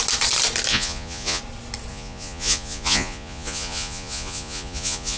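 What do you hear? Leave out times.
A foil Pokémon booster pack being torn open.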